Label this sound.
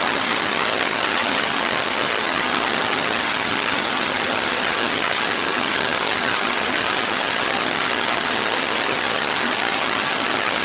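running water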